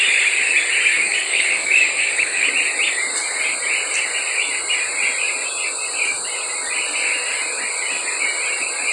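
A large flock of young waterfowl chicks peeping and calling all at once on a wire-floored brooder cage, a dense high-pitched chatter from the freshly woken birds. It thins out a little in the second half.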